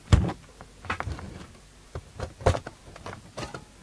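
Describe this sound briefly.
Hands handling a Mustang 3000 CB radio's metal case to take its cover off.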